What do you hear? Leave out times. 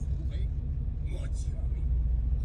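A steady low rumble.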